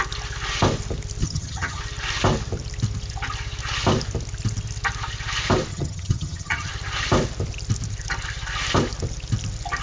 Soundscapes > Other
The sound of a water pump at a spring going up Gnipen in Switzerland. Recorded on 28 April 2026 with Clippy Em272s.